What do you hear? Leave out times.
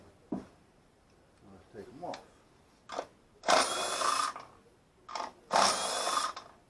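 Power drill driving screws into a wooden board.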